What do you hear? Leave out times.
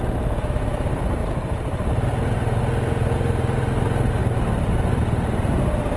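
KTM 690 Enduro R single-cylinder engine running under way on a dirt track, its pitch rising and falling with the throttle, heard with wind rushing past the helmet-mounted camera.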